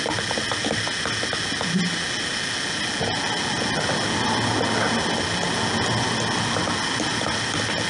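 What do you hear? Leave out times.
A utensil stirring water, glue and glitter in a small glass jar, making soft, irregular clicks and scrapes against the glass, over a faint steady hum.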